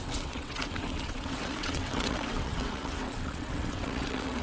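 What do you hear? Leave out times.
Mountain bike rolling down a dirt trail: a steady rumble of tyres on dirt and wind on the microphone, with frequent clicks and rattles as the bike goes over bumps and rocks.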